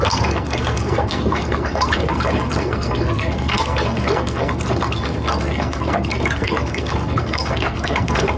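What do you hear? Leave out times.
A small dog lapping and slurping broth and food from a stainless steel bowl: a steady run of irregular wet clicks and smacks.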